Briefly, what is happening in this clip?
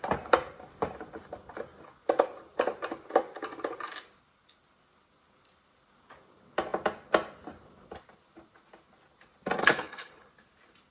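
Hand screwdriver backing small screws out of the plastic housing of an iRobot Roomba i3 robot vacuum: short bursts of rapid clicking and rattling, plastic and metal against each other, with pauses between the bursts.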